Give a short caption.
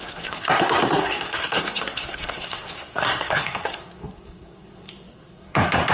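Metal spoon stirring thick, wet flour batter in a plastic bowl: irregular scrapes, clinks and squelches in bunches.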